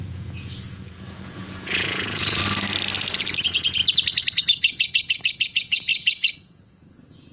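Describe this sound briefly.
Lovebird ngekek.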